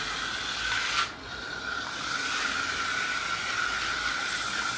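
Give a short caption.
Small electric drive motor of a toy radio-controlled Ferrari 458 Italia whining steadily as the car runs over a wooden floor, with a hiss from its gears and tyres.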